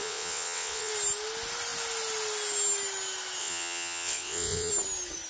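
Dremel rotary tool with a cut-off wheel whining as it cuts through the metal strips joining the cells of a lithium-ion battery pack. The pitch sags as the wheel bites and recovers, dips hard once more about four seconds in, then falls as the motor winds down near the end.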